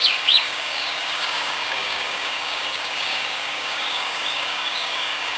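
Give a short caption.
Small birds singing.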